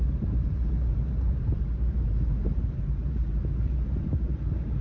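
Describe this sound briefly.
Car driving along at road speed: a steady low rumble of road and engine noise with wind buffeting the microphone.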